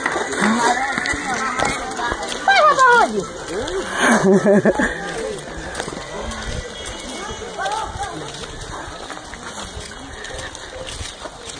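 Indistinct voices calling out on the move, loudest in a call about three and a half to four and a half seconds in, then quieter voices and outdoor noise.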